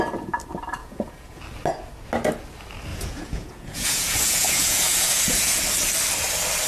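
A few clinks of plastic containers and utensils on the counter. About three and a half seconds in, a kitchen tap runs steadily into a steel pan in the sink for about three and a half seconds, then is shut off.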